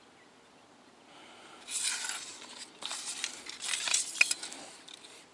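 A 6-metre pole rod being handled: dry scraping and rubbing with a few light clicks and knocks, starting about one and a half seconds in.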